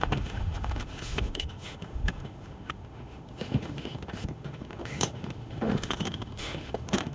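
Small metal clinks, rattles and scrapes as a recessed D-ring tie-down pan and its ring are handled and pressed into a hole cut in the van's floor.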